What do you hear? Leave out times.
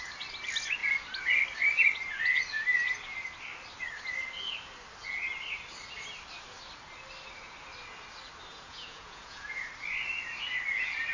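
Birdsong.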